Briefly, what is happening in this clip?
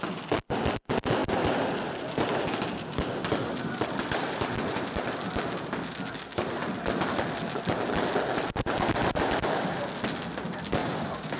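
Fireworks crackling and popping in a dense, continuous stream of small bangs.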